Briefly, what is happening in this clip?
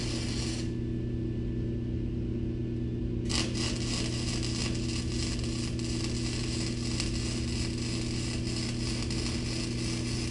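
Electric arc welding of steel angle-iron brackets.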